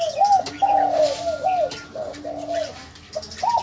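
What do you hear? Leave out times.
Birds calling: bouts of quick, short, falling notes, several to a bout, repeated with short pauses between bouts.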